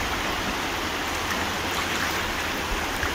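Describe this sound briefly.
Steady wash of fast river current running over a shallow riffle.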